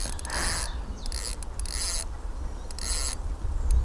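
Fishing reel's drag buzzing in short bursts as a hooked carp pulls line off the spool, over low wind rumble on the microphone.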